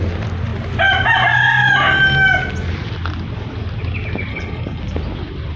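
A rooster crowing once, starting about half a second in: one long call lasting under two seconds.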